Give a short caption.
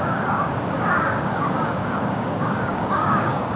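A dense, unbroken chorus of many birds calling over one another, a constant chatter of short warbling calls.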